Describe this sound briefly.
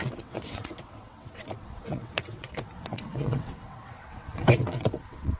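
Irregular clicks, knocks and rustling of handling as a refrigerator's power cord is moved and the phone is shifted.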